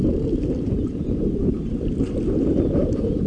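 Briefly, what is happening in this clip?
Wind buffeting the microphone on an open boat: a loud, steady low rumble with no distinct engine note.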